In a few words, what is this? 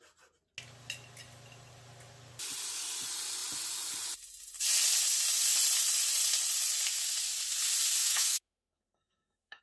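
frying pan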